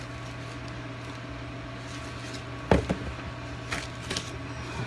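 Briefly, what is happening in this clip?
Steady low hum of room tone, with a few light knocks and clicks from handling.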